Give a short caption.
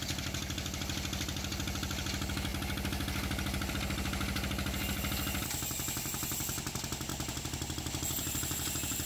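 Engine running steadily to drive a sawmill's line shaft and flat-belt pulleys, an even, rapid mechanical beat. Its tone shifts slightly a couple of times.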